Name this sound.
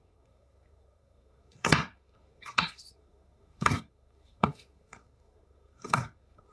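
slime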